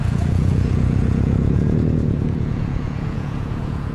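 A modified car's engine and exhaust running loud and low as the car drives off, loudest about a second in and then easing slightly.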